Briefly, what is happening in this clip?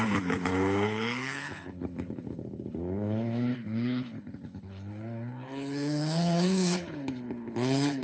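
Yamaha 440cc two-stroke engine in a golf cart being driven hard, its pitch climbing and falling back over and over as the throttle is opened and let off.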